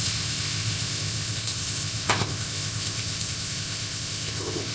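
Raw diced chicken frying in oil in a pan, sizzling steadily, over a steady low hum. A single short click about two seconds in.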